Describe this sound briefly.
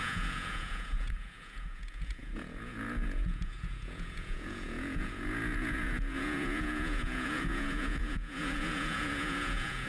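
Motocross bike engine heard from on board while racing: revving hard and easing off.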